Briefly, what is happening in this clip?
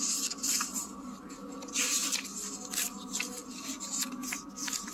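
Paper rustling and small taps as the pages and soft cover of a paperback catalogue are handled and turned, with a faint steady hum underneath.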